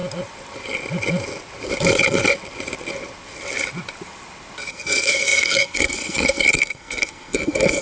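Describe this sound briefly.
Muffled underwater scraping and rustling of hands digging into seabed sand, in irregular bursts over a steady hum.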